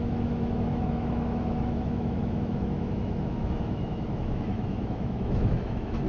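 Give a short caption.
Inside the passenger cabin of an Irisbus Agora L articulated city bus under way: a steady engine and road drone with a hum that slides slowly up and down in pitch a few times.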